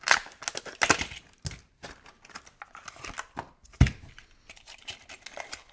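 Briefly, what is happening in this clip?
Scissors snipping through a stiff plastic clamshell blister pack, the plastic crackling and crinkling as it is cut and pulled apart.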